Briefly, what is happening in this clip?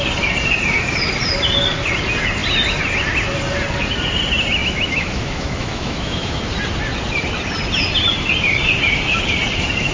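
Outdoor birdsong: several songbirds chirping and singing phrases all the way through, over a steady background hiss.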